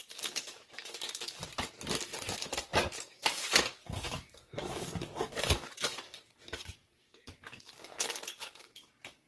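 Paper coin envelopes and clear plastic wrapping rustling and crinkling as a pocket watch is handled and slid in and out of its envelope, with a few short clicks and one dull knock on the desk near the end.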